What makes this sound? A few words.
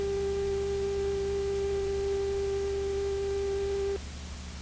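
test tone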